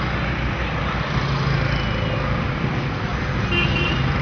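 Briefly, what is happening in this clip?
Steady road traffic: vehicle engines running and passing.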